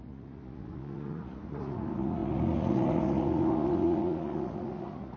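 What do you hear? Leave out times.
Car engine running hard.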